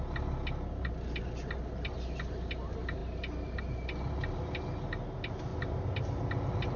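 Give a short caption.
Semi truck's diesel engine running, heard from inside the cab as a steady low rumble.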